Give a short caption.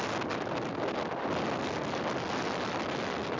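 Steady rush of wind buffeting the microphone at downhill speed, mixed with the roll of longboard wheels on asphalt.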